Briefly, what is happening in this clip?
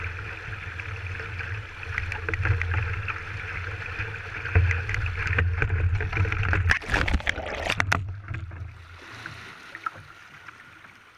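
River rapids rushing against a sit-on-top fishing kayak, heard through a hull-mounted GoPro as a steady rush with a low rumble and frequent knocks from the paddle and hull.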